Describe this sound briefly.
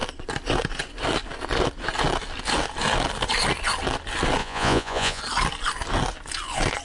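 Thin ice crunched and chewed close to the microphone: a dense, unbroken run of crackling snaps.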